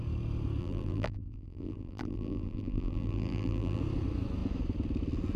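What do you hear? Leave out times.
Yamaha WR250F's four-stroke single-cylinder engine revving up and down as the bike is ridden, the throttle opened and closed over and over.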